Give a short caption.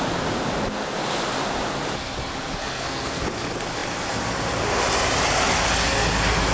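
Storm wind gusting on the microphone with rain and rough bay water splashing, a dense rushing noise that changes abruptly several times.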